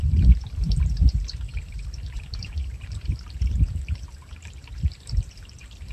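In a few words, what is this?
wind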